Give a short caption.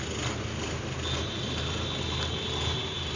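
Heavy truck engine running steadily at a low, even rumble.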